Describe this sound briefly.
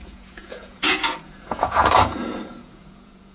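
Irregular sharp clicks and knocks of small steel tools and the metal parts of an antique percussion pocket pistol being handled and set down on a workbench, a dozen or so.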